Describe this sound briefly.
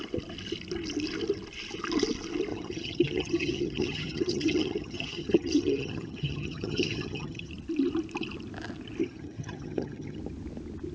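Muffled sloshing and gurgling of seawater against a camera held underwater.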